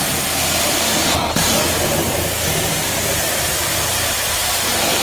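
Carpet-cleaning wand running over carpet: a steady rushing hiss of suction and spray.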